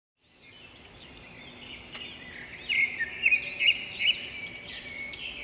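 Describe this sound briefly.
Songbirds chirping, many short overlapping calls.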